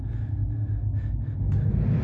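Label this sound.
rumble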